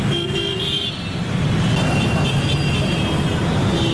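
Diesel engine of a JCB backhoe loader running steadily, with a short dip in loudness about a second in.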